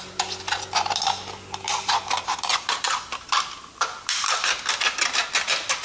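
Scissors cutting through a thin aluminum soda can: a fast run of sharp snipping clicks that come closer together in the second half.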